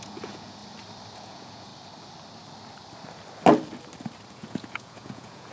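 A horse's hoofbeats at the canter on arena sand, heard as scattered dull clicks. About three and a half seconds in there is one sharp, loud thump.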